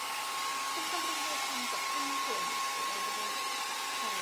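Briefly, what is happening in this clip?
Handheld hair dryer running steadily, a constant rush of air with a steady whine through it, blowing over wet watercolour paper to dry the paint.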